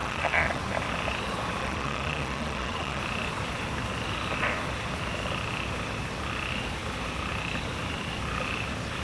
TaoMi Line, 埔里鎮桃米里, Nantou County - Frogs chirping
The sound of water, Frogs chirping
Zoom H2n MS+XY
Puli Township, 桃米巷52-12號, 26 March 2016, ~21:00